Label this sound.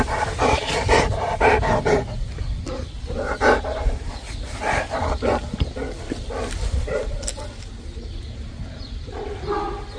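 dog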